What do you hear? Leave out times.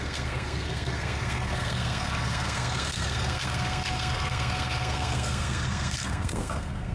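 A vehicle engine idling as a low steady hum, with knocks and clatter as a pickup truck's door is opened and climbed through.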